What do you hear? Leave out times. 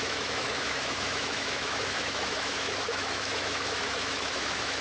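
Waterfall running steadily, an even rush of falling water, with a few faint ticks.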